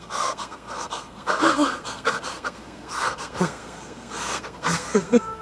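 A person panting hard: faint, irregular short breaths, with a couple of small voiced gasps near the end.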